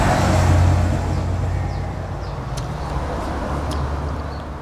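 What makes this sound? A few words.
motor vehicle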